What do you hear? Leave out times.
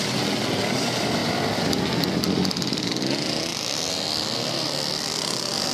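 Several classic two-stroke racing motorcycles revving hard and accelerating away together. Their overlapping engine notes rise and fall in pitch through the gears.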